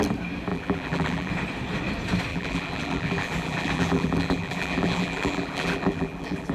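Seoul Subway Line 1 electric train (set 311x99) running on the line, a steady rumble broken by sharp clicks of the wheels over rail joints, with a faint steady high tone above it.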